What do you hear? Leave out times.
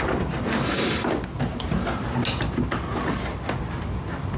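Plastic clicks, knocks and rubbing as fingers press and pry at the clip tabs of a BMW M2's kidney grille and front trim panel to release it. The clicks are scattered and irregular.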